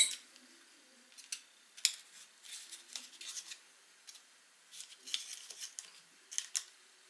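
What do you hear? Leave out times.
A metal teaspoon clinking and scraping against a glass cup and on ice cream as scoops are moved into coffee. The clinks are irregular and sharp.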